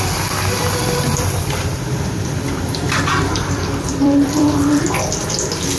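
Hot oil sizzling steadily as a batter-coated egg deep-fries for egg bajji, with a few sharp clicks about halfway through.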